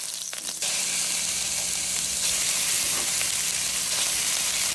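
Chopped onion and ground beef frying in hot oil in a pan: a steady sizzle that gets louder about a second in.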